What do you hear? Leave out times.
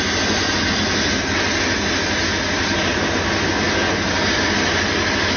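Sandblasting cabinet in use: a steady, unbroken hiss of compressed air and abrasive blasting from the nozzle, with a low hum underneath.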